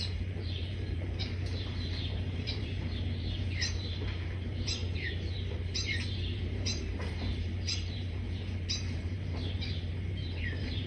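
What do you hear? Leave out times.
Sparrows chirping, many short falling chirps repeated over and over, with a steady low hum underneath.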